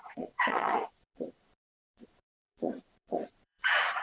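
Whiteboard marker squeaking against the board in a series of short, irregular writing strokes, loudest about a second in and again near the end.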